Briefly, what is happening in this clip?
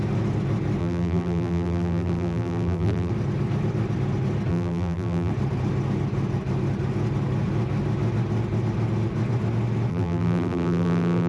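Drag race car's engine running steadily, heard from inside the cockpit.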